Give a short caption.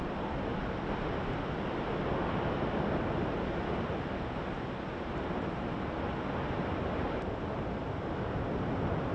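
Low, steady roar of the erupting Fissure 8 lava fountain mixed with wind buffeting the microphone, swelling in gusts now and then.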